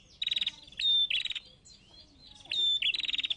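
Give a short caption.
Female prenjak (red-headed tailorbird) calling vigorously.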